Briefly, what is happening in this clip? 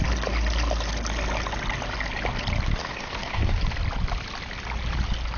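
Water running and splashing down a rock waterfall: a steady rushing trickle.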